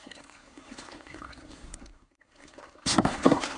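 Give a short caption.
Kayak paddle strokes: the blades dip into the lake with small splashes and drips, and water laps against the hull.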